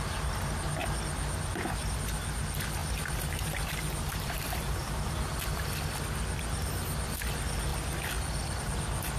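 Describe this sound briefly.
A steady low rumble with a few faint scattered clicks and splashes of a hoe working mud and shallow water.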